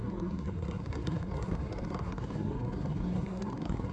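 Motorbike engine running steadily while riding.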